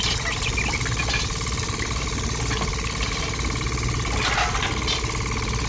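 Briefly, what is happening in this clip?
Small motor of a miniature sunflower-seed oil press running steadily with a constant hum.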